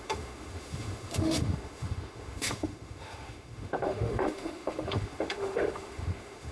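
Socket wrench working a bolt on the crankcase side cover of a small gasoline engine: scattered metal clicks and clinks at irregular intervals, the sharpest about two and a half seconds in, over a low background rumble.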